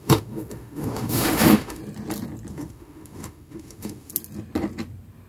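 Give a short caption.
Beads of a handmade beaded handbag clicking and rattling against each other as the bag is handled, in irregular bursts with short pauses and a few sharper clacks.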